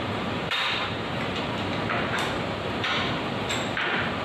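Steel chisel scraping and tapping at the broken pipe thread stuck inside a wall water outlet, in uneven strokes about once a second, over a steady hiss.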